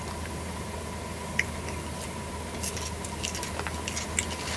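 A domestic cat chewing blades of cat grass: a quick run of small crisp crunches and clicks, thickest from about two and a half seconds in.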